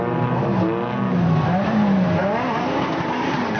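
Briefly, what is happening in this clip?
Drift cars' engines revving up and down over and over.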